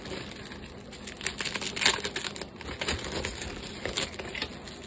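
Clear plastic bag crinkling and rustling as hands handle it, a run of irregular small crackles.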